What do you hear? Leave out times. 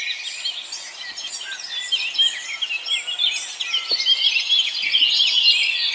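A dense chorus of many small birds chirping and twittering, with many short overlapping calls.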